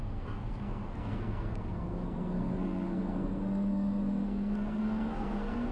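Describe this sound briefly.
Car engine heard onboard during a track lap, climbing in pitch under acceleration.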